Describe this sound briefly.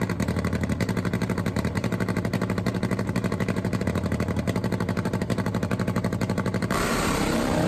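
Nitro-methane-fuelled, injected 134-cubic-inch Harley-style V-twin drag bike running at the starting line with rapid, even firing pulses.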